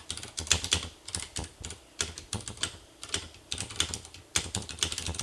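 Typing on a computer keyboard: a fast, irregular run of keystroke clicks with brief pauses between bursts.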